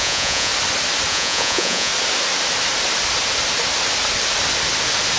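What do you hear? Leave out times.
Steady rushing of water from a waterfall and the boulder-strewn stream below it, an even unbroken hiss.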